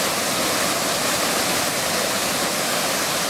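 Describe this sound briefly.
Fast river water churning through a standing wave.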